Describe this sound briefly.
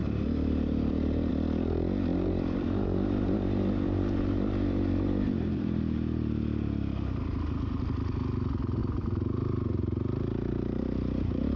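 Honda dirt bike engine running hard, heard close up from the bike itself, its revs rising and falling over and over as the rider works the throttle.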